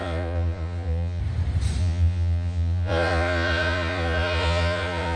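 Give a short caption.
Union Pacific GE ET44AH diesel locomotive's air horn sounding long chords, as for a grade crossing.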